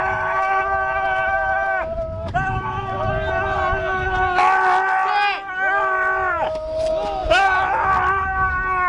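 Several Marines yelling long, drawn-out war cries together in bayonet assault training, several pitches held at once. Each yell is held for two to three seconds and falls away at its end, with short breaks between them.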